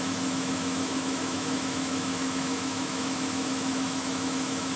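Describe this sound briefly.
Steady low mechanical hum in a small room, like a fan or air conditioner running.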